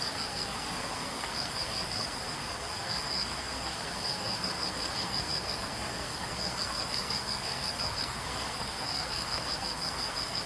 桃米溪, 埔里鎮桃米里 - streams and Insect sounds
sound of water streams, Insect sounds
Zoom H2n MS+XY
Puli Township, Nantou County, Taiwan, 11 August 2015, 07:20